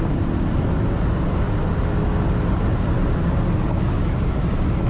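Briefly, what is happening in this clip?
Engine and road noise of a 2012 Hyundai Genesis R-Spec's 5.0-litre V8 running on E85, heard from inside the cabin at highway speed.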